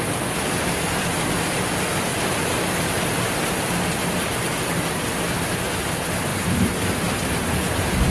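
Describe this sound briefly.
Heavy rain pouring steadily onto the street and porch.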